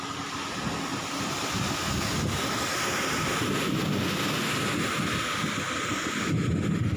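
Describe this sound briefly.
Torrential rain pouring down.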